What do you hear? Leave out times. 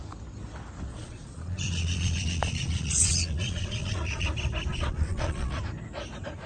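A dog panting.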